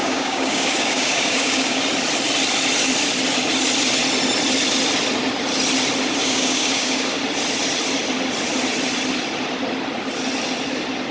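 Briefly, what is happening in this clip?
ICE 2 high-speed electric train, Class 402 power car leading, pulling out of a platform: a steady hum with a constant low tone throughout.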